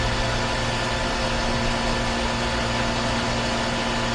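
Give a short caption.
Steady running noise of a large stationary engine: an even, dense hum with a few constant tones and no clear beat.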